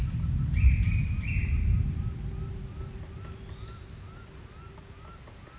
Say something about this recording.
Soundscapes > Nature
Panamanian jungle in the rain howlers and birds
Howler monkey roars echo off a canyon as thunder booms from an approaching rainstorm.
rain, rainforest, monkey